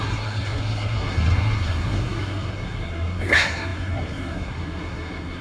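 Engine of a compact sidewalk snow-clearing tractor running as it creeps along the sidewalk. It is a steady low hum that grows a little louder for a second or so early on. A brief higher sound comes just before the midpoint.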